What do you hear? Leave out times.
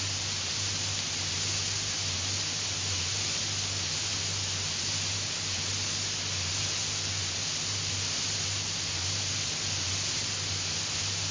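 Steady hiss of an old audio recording with no speech, with a low steady hum underneath.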